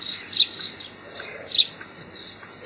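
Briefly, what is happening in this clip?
Small garden songbirds calling.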